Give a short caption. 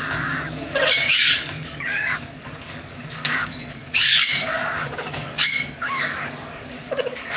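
Alexandrine parakeets squawking: about seven short, harsh calls at irregular intervals, over a faint steady low hum.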